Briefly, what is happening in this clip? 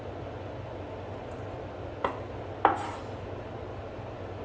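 Kitchen knife knocking on a wooden cutting board and a stainless steel bowl as diced imitation crab is scraped off the board into the bowl.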